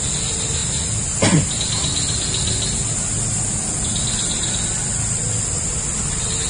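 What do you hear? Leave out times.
A steady high-pitched insect chorus.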